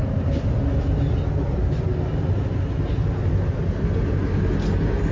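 Steady low rumble of shipboard machinery and ventilation inside a compartment of the USNS Burlington, with a few faint clicks.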